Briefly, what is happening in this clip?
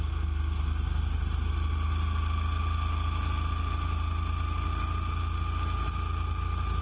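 Motorcycle travelling at a steady road speed.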